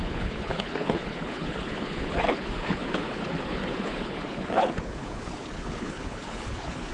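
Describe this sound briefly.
Wind rushing and buffeting the microphone, with a few faint knocks or scuffs.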